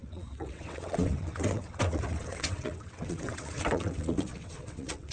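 A hooked yellowtail thrashing and splashing at the surface beside the boat's hull as it is reeled in, several sharp irregular splashes, over the steady low rumble of the boat.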